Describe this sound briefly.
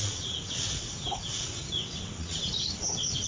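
Domestic chickens clucking faintly in the background.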